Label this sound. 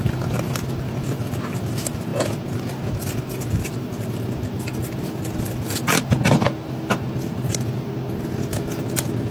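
scissors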